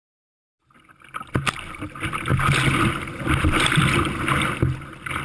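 Sea kayak being paddled through choppy water: after about a second of silence, paddle blades splash and water sloshes and slaps around the hull in irregular surges.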